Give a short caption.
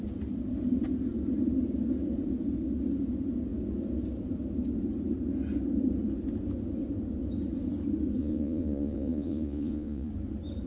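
Woodland birdsong.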